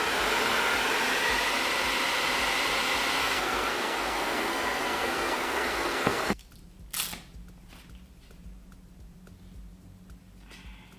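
Wahl hand-held hair dryer blowing steadily, a rush of air with a faint high whine, switched off suddenly about six seconds in.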